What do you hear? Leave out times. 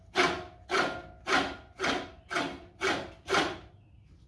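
The reel blades of a Silent Scott's Deluxe push reel mower are being turned by hand and scrape across the bedknife through gritty lapping compound during backlapping.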